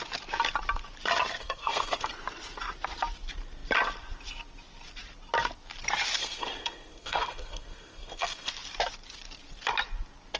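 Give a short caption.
Split dry kindling sticks clacking and knocking against each other as they are handled and laid down one by one, irregular wooden clicks with rustling between them.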